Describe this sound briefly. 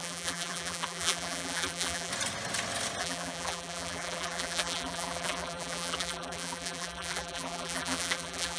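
A 24 by 16 hammer mill, driven by a 30 horsepower three-phase electric motor, running steadily while it grinds hard rock ore into a wet slurry: a dense, even crackle of small impacts over a steady low hum.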